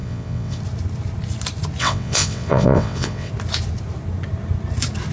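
Small handling sounds of blue painter's tape being torn and pressed onto a wooden dice tray, with the tape roll set down on the table: a few scattered short clicks and rustles, the sharpest about two and a half seconds in.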